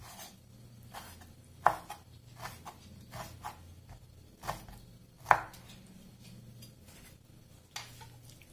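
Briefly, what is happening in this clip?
Kitchen knife slicing raw beef liver into strips on a wooden cutting board: the blade knocks on the board in irregular taps.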